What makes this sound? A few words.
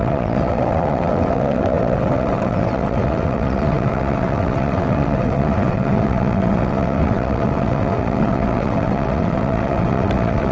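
engine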